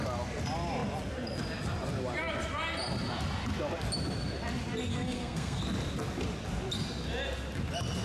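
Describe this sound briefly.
Live indoor basketball game sound in a large, echoing gym: a basketball bouncing on the hardwood court, sneakers squeaking in short high chirps, and players calling out to one another.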